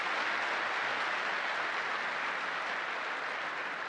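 A large audience applauding together in a big hall: dense, steady clapping that eases off slightly toward the end.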